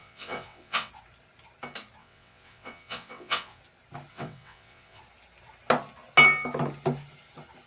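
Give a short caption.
A metal spoon stirring in an aluminium cooking pot, with irregular clinks and scrapes against the pot.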